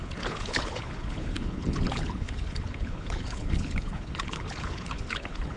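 Sea kayak being paddled: paddle blades dipping into the water with small splashes and drips at irregular intervals, over a steady low rumble.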